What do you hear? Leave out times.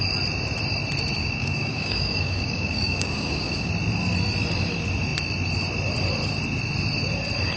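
Night insects chirring steadily at a high pitch, with occasional sharp crackles and pops from a burning wood campfire.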